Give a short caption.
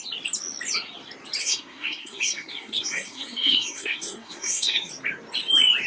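A dense chorus of small birds chirping, many short, high chirps overlapping without a break.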